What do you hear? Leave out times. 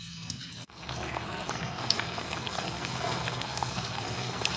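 Potato smileys deep-frying in hot oil.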